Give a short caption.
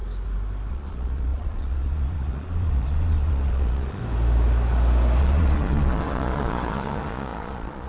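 Motor vehicle traffic close by.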